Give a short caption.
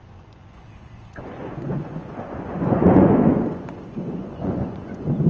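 Thunder from a supercell.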